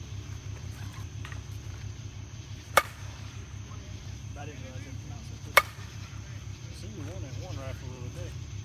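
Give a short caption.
Two-piece carbon composite slowpitch softball bat, the 2020 ONYX Ignite, hitting pitched softballs.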